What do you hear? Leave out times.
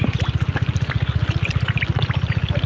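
Shallow muddy water trickling, with scattered small ticks and drips.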